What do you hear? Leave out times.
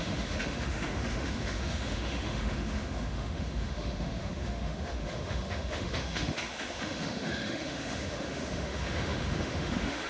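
Union Pacific manifest freight train's boxcars and empty center-beam lumber flatcars rolling past: a steady rumble of steel wheels on rail with clicks from the wheels.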